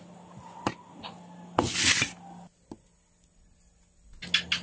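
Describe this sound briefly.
Metal fork clinking and knocking against a metal basin and the boiled karlang roots in it.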